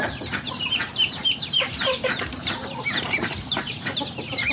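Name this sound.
duckling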